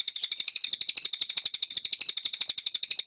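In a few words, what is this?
bird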